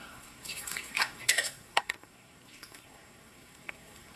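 Liqueur glugging from a bottle into a metal jigger, a run of gurgles and drips in the first two seconds, then quieter with a light click later on.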